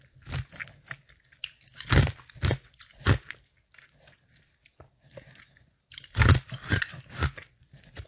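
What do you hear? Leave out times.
Semi-melted ice being bitten and chewed with a medium-soft crunch, in bursts of quick crunching chews separated by short pauses.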